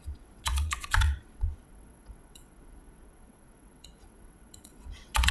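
Clicks of a computer mouse and keyboard: a quick run of clicks about a second in, a few scattered single clicks, and another quick run near the end.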